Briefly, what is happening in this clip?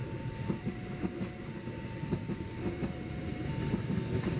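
Passenger train coaches passing at close range, wheels clattering over the rail joints, while a level-crossing alarm chimes a repeating two-note pattern.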